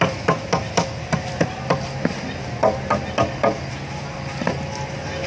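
Sharp wooden knocks in quick runs of about four a second: a hand tool striking the wooden poles.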